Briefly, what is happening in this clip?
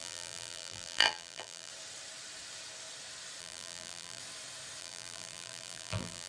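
Kitchen faucet running a steady stream into a stainless-steel sink while dishes are rinsed.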